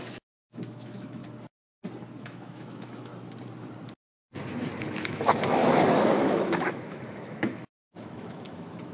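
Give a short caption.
A large dog walking through a doorway onto a tiled floor: scattered light clicks and jingles from its claws and collar tags, in short clips broken by brief silent gaps.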